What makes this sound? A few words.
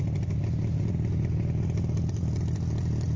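motorcycle engine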